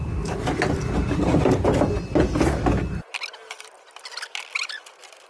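Knocks, clicks and rustling of hands working wires and the motor into an open washing-machine cabinet. About three seconds in the low rumble cuts off abruptly, and faint quick high chirps and squeaks follow.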